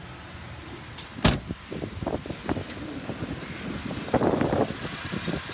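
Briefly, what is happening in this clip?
Dodge Ram 3500's 5.9-litre gas V8 idling steadily.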